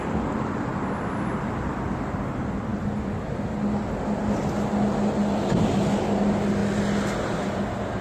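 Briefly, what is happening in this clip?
City street traffic: cars going by and a heavier vehicle's engine running close by.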